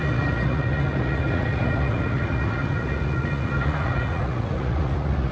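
MBTA commuter rail train's diesel locomotive running steadily as a low rumble, with a high steady whine over it that cuts out about four seconds in.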